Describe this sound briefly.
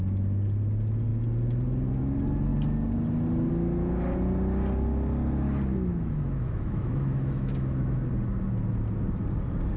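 VW Golf Mk2's VR6 narrow-angle V6 engine and exhaust, heard from inside the cabin while driving.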